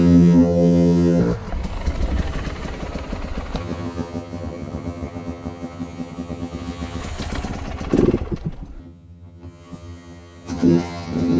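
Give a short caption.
KTM dirt bike engine revving hard in repeated bursts, its pitch rising and falling, as it climbs over rocks under load.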